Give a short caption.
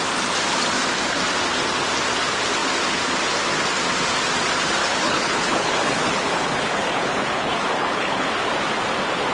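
Underground cave river rushing and cascading over rocks, a loud steady wash of water noise.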